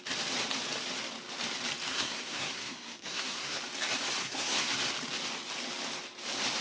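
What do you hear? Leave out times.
Plastic packaging crinkling and rustling in handfuls as it is pulled and stripped off a boxed power amplifier.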